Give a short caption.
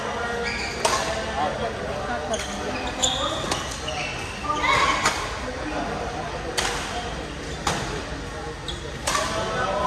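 Badminton play in a large echoing sports hall: repeated sharp cracks of rackets striking the shuttlecock and short high squeaks of shoes on the court floor, over a constant chatter of voices from players and spectators.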